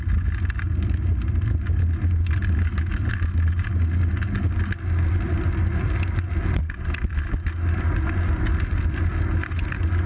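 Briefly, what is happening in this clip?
Loud, steady low rumble of wind and road vibration picked up by a GoPro Hero 2 mounted on a moving bicycle's seat post, with small rattling clicks.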